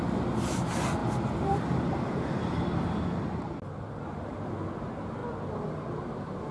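Street ambience of steady road traffic with faint voices of people mixed in. The sound dips sharply about halfway through and then carries on a little quieter.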